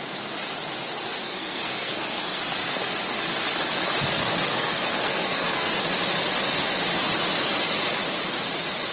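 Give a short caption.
Ocean surf breaking and washing over shoreline rocks.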